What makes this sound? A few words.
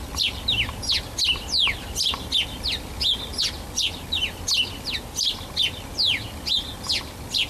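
sparrow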